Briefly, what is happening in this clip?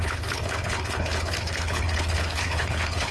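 Gammill long-arm quilting machine stitching on its baste setting, the needle going up and down in a fast, even rhythm of ticks over a steady motor hum as it sews a basting line across the batting.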